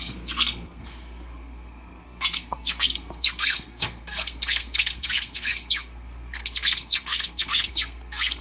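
A squeaky dog toy squeaked over and over as a dog chews it. The short, high squeaks come several a second, starting about two and a half seconds in.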